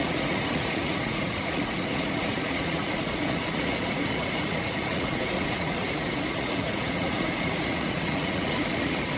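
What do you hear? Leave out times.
Steady cabin noise of a Bell 206 helicopter in cruise flight: its turboshaft engine and rotors running as a dense, even rumble with a steady high whine over it.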